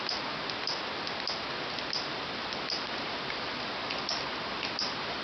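Button clicks of a gStick pen-shaped computer mouse: about eight short, sharp clicks at a steady pace of roughly one every two-thirds of a second, each click telling the paint program to place a flower. A faint steady hiss lies underneath.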